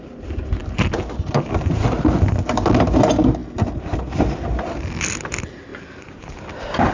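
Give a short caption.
Kitchen handling sounds: scattered knocks, clinks and scrapes of utensils and containers being moved about as milk is fetched.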